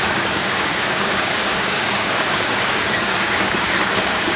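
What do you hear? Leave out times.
Spring water spilling out of a cave mouth in a small cascade over rocks into a pool: a steady splashing rush of falling water.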